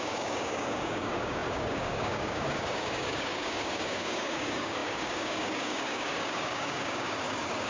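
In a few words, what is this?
freight train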